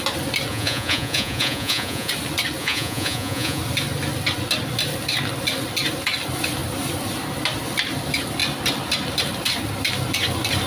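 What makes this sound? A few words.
wok spatula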